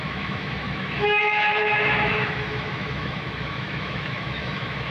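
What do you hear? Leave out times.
A steady machinery drone with a low hum.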